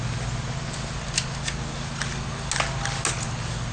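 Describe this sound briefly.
Airsoft guns firing: four sharp, scattered shots.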